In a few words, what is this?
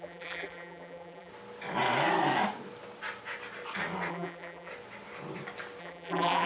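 dog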